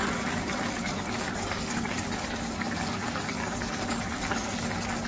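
Tomato sauce simmering in an open cast-iron casserole, a faint steady bubbling and popping, over a faint low hum.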